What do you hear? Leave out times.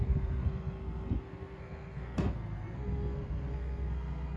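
John Deere 314G skid steer's diesel engine running steadily with a constant whine over it as the machine drives and raises its loader arms.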